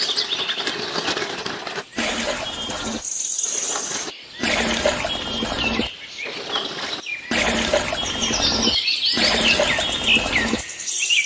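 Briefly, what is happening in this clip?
Small songbirds chirping and twittering in quick, high notes, heard in short snippets with abrupt cuts between them.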